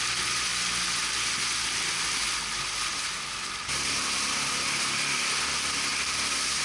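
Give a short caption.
Outboard motor of a small boat running steadily at cruising speed.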